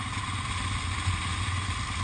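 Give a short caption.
Motorcycle engine and road noise while riding at a steady speed, heard from the moving bike itself, a continuous low rumble that rises and falls only slightly.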